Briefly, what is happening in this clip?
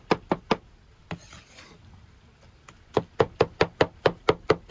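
Heavy cleaver chopping roasted vegetables and herbs on a wooden cutting board.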